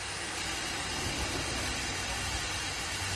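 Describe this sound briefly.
Narrow-gauge steam locomotive standing in steam with a steady hiss of escaping steam.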